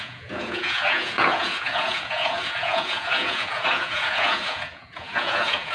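Silicone spatula stirring and scraping a thick paste of ghee-roasted whole wheat flour and sugar around a frying pan, in repeated strokes. One sharp tap about a second in.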